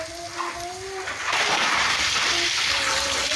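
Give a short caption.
Pieces of meat frying in oil in a metal wok.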